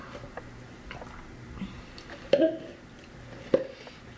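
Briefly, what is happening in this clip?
Drinking soda through a straw from a paper cup: quiet sips and swallows, with a few sharp clicks.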